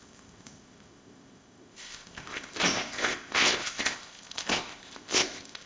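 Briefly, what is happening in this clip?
Glossy slime squeezed, folded and stretched by hand, giving quick sticky clicks, pops and crackles. They come in three spells.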